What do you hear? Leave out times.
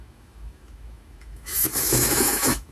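A man slurping instant ramen noodles from the cup in airy sucking bursts.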